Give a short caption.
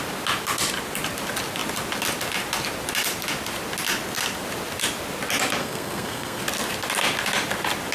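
Small screwdriver backing the screws out of a netbook's plastic bottom cover: irregular runs of small clicks and ticks as the bit works in the screw heads, with short pauses between screws.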